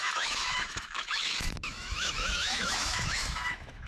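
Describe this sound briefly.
A radio-controlled rock bouncer's electric motor and gear drivetrain whining, the pitch rising and falling quickly with the throttle as the wheels spin in loose sand, with sand being thrown. The sound breaks off briefly a few times.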